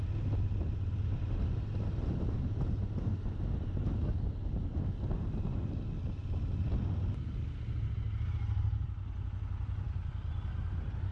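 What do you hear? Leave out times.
Royal Enfield Interceptor 650's parallel-twin engine running as the motorcycle is ridden, heard on board.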